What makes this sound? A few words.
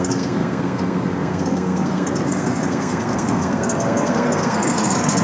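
animal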